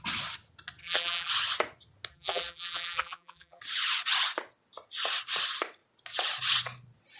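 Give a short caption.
Fingers flicking through the stiff paper cards standing in a cardboard card box.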